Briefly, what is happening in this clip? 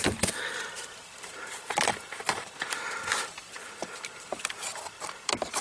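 Needle-nose pliers gripping and twisting a plastic evaporator temperature sensor in the HVAC housing: scattered light clicks, taps and scrapes.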